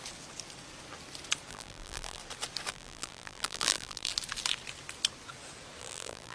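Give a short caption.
Grilled snake's charred skin and meat being torn apart by hand and bitten, with crackling and crunching in irregular short bursts.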